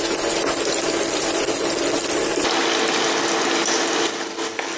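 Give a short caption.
Sliced onions, garlic, green chilies and curry leaves sizzling steadily in hot oil as they are stirred with a wooden spoon, with a few light clicks.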